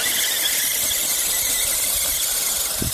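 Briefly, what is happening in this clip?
RC Clodbuster monster truck's twin electric motors and gearboxes whining at a high pitch, rising and falling with the throttle.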